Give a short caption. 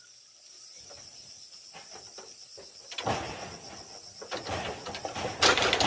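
Steady chorus of insects, a constant high-pitched drone, with two brief dropouts.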